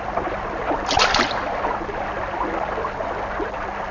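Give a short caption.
Steady rushing of flowing river water.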